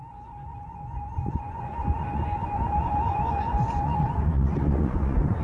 Sound effects > Other mechanisms, engines, machines
Alarm sounding as lock in floating harbour opens from further away and alarm stops.